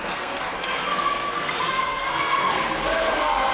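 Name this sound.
timing signal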